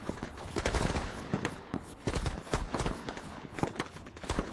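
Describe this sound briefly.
Sustained automatic gunfire: long bursts of rapid rifle shots, several weapons overlapping.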